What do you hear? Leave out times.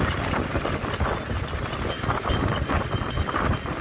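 Wind rushing over a phone microphone held out of the window of a moving bus, over the bus's engine and road noise. Frequent short clatters run through it.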